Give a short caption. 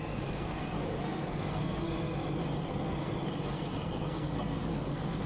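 Komatsu long-arm excavators' diesel engines running steadily.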